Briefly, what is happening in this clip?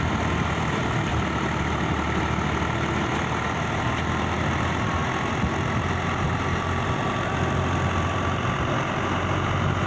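Al-Ghazi tractor's diesel engine running steadily under load, driving a wheat threshing machine. The engine and thresher together make one continuous, unchanging din with a faint steady whine in it.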